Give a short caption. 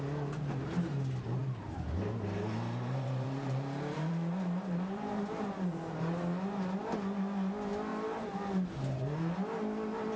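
Skoda Favorit 136 L rally car's 1.3-litre four-cylinder engine at full stage pace, heard loud from inside the cabin.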